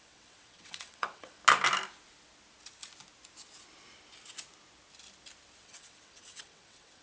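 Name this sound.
tweezers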